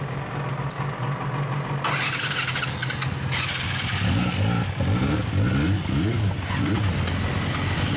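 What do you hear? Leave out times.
Two 250 cc motorcycles idling: a 1998 Honda VTR250 V-twin and a 1991 Yamaha ZeaL inline-four.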